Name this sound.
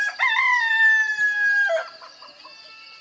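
chicken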